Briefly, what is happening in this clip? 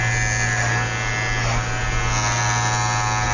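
Wahl Figura lithium-ion cordless horse clipper with its five-in-one adjustable blade running with a steady, quiet buzz as it clips the coarse hair along a horse's jawline.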